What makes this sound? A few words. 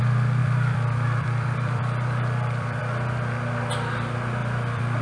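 hum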